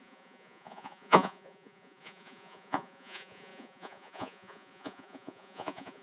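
Handling noise from a small vinyl figure and a cardboard blind box being moved about on a wooden desk: scattered light taps and clicks, with one sharper knock about one and a half seconds in.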